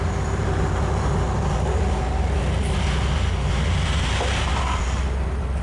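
Construction work by a workman, very noisy: a steady low machine rumble with a broad grinding hiss over it.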